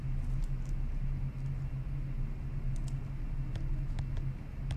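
Steady low electrical hum with a few faint, sharp clicks scattered through it.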